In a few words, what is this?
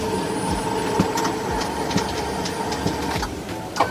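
baby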